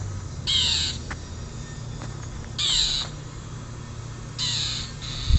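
A bird giving four short, harsh calls spaced about two seconds apart, the last two back to back: a territorial alarm cry from a bird that is defending the spot and has been diving at a person, which he takes for guarding a nest.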